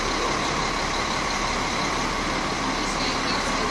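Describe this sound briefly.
Stationary bus engine idling steadily, with a constant high whine over the engine noise.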